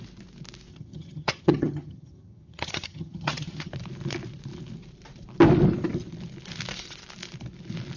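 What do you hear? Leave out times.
NEXO gym chalk blocks crushed and crumbled by hand in a heap of chalk powder and broken chunks: a run of sharp snaps and crackles.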